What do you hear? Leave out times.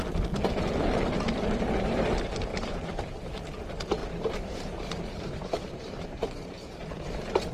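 A bicycle ridden over a dirt trail: steady tyre and riding noise with a low rumble, and frequent clicks and knocks as the bike rattles over bumps.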